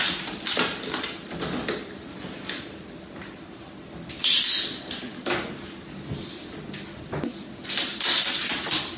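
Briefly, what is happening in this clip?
Clicking and clattering of a plastic pet carrier with a wire door as a male eclectus parrot climbs in and moves about on its plastic floor.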